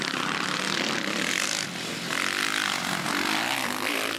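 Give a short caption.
Motocross bike engines on a dirt track, revving up and down as riders race past.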